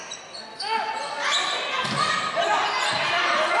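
Indoor volleyball rally in a sports hall: the ball is struck, shoes squeak on the court, and players and spectators shout, all echoing in the hall.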